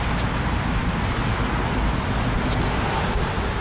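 Wind buffeting the phone's microphone, a steady low rumble, with a few faint clicks as the phone is handled and turned.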